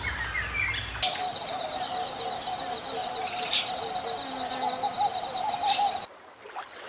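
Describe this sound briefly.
A run of spliced animal calls.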